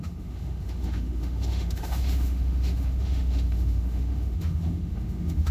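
LS V8 engine of a Nissan Patrol G60 running at low trail speed, heard from inside the cab as a steady low rumble. Scattered knocks and rattles come from the body and tyres working over a rocky dirt trail.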